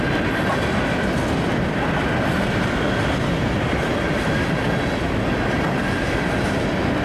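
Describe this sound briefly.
Freight cars of a Reading & Northern manifest train rolling past at speed, a steady rumble with wheels clacking over the rails. A faint high tone comes and goes several times.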